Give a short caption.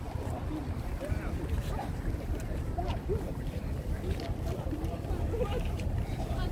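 Wind buffeting a phone microphone as a low, uneven rumble, with faint chatter of people in a walking group.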